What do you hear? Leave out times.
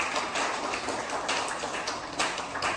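Audience applauding.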